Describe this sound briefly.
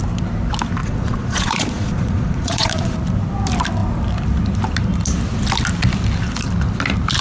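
Clear purple slime with strawberry charms being squeezed by hand, giving scattered wet clicks and pops.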